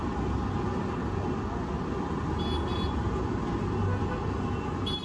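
Busy street noise: steady traffic and bustle, with short vehicle horn toots, two brief ones about halfway through and a longer one near the end.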